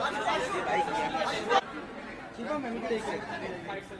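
Several people talking over one another. The sound breaks off abruptly about two seconds in to quieter background chatter.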